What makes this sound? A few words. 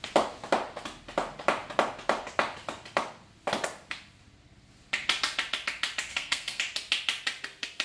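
head massage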